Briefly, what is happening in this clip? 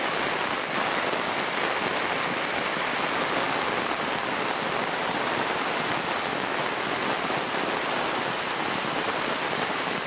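Heavy rain pouring down: a dense, steady hiss of raindrops with no letup.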